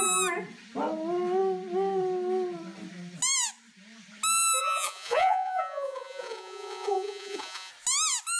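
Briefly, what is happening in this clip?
Siberian husky howling along in long, wavering, rising-and-falling notes to a rubber hamburger squeaky toy. The toy is squeezed again and again in short, sharp squeaks.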